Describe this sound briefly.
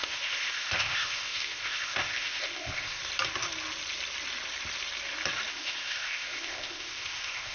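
Sliced onions and vegetables sizzling steadily in oil in a frying pan.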